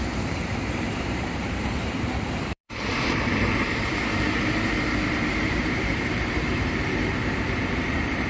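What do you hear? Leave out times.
Diesel coach engine running amid bus-terminal vehicle noise.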